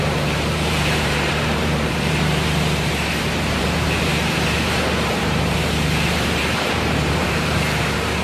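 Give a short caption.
Scrap metal recycling line running: conveyors, separators and dust collector make a loud, steady machine noise with a low hum underneath.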